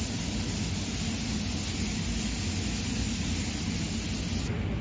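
Steady machine-like rushing noise with a low rumble underneath; the higher hiss drops away near the end.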